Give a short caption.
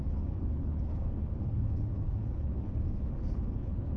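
Steady low road and engine rumble heard from inside a moving motorhome's cab, driving through a road tunnel.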